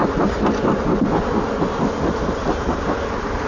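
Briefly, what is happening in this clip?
Honey bees buzzing steadily around an open hive. Wooden hive parts knock against each other as the hive is handled.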